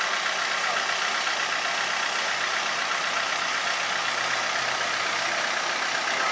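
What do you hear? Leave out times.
John Deere utility tractor's diesel engine running steadily as the tractor creeps along with a load on its front loader.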